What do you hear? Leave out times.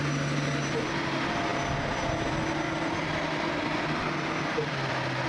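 Diesel engines of heavy farm machinery running steadily under load.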